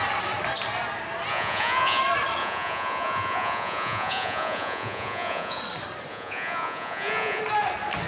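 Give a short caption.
Gymnasium crowd at a basketball game yelling and cheering.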